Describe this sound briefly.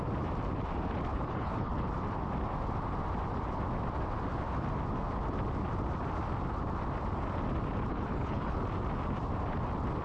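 Wind and road noise from a car driving at steady speed, picked up by a GoPro mounted on the hood: a constant rush, heaviest in the low end, that holds at one level throughout.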